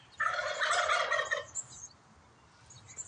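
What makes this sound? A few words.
turkey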